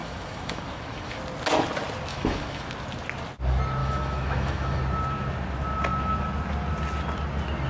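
Outdoor ambience with a few sharp knocks in the first half, then a steady low engine hum of a car moving along the street.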